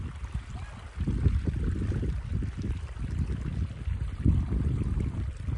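Wind buffeting a phone's microphone in gusts: a low rumble that swells and drops, with a sharper bump about four seconds in.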